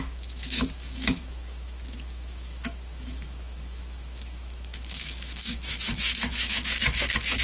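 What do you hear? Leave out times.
A santoku knife cutting through Rice Krispies treats in a cast-iron skillet.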